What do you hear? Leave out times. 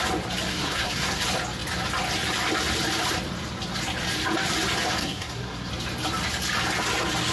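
Water gushing and splashing from a Jecod DCS-4000 DC water pump's outlet jet.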